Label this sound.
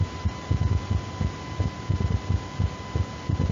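background noise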